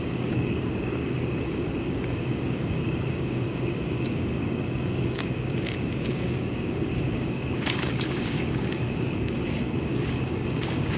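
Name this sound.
ambient rumble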